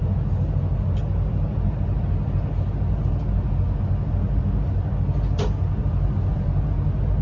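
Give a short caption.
Steady low rumble of a train running through a long rock tunnel, heard from inside the driver's cab.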